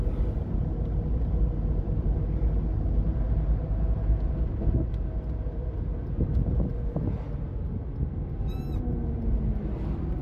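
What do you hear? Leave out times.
Alfa Romeo 75 driving, heard from inside the cabin: a steady engine and road rumble.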